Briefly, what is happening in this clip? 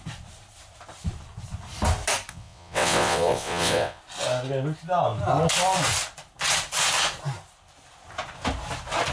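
Intermittent knocks, clicks and thuds of train seat cushions being taken off their metal seat frames and handled, with indistinct men's voices in the latter half.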